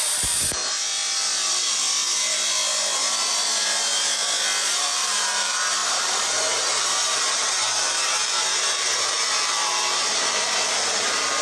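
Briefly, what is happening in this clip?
Abrasive cut-off saw grinding through steel exhaust tubing, throwing sparks.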